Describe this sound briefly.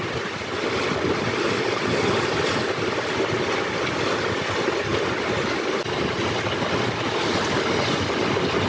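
Wind rushing over the microphone and water rushing past the hulls of a Leopard 45 catamaran under sail.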